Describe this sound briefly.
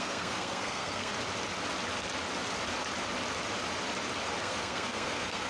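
Steady rain falling, an even continuous hiss that holds at the same level throughout.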